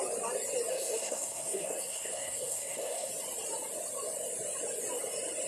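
Steady rush of water from a dam spillway's discharge jet, the water shooting out and breaking into heavy spray, with a constant hiss over it.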